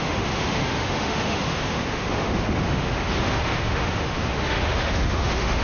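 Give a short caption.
Thunderstorm: steady heavy rain with several sharp thunder cracks and a few low rumbles rolling through it.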